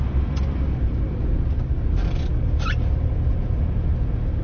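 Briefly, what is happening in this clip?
Peugeot Boxer camper van driving slowly, its engine and tyres making a steady low rumble heard from inside the cab.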